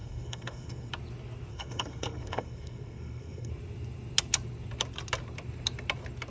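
Ratchet of a socket wrench clicking in short runs as a spark plug is turned back into the Chevy Cruze 1.4L engine's cylinder head, over a steady low hum.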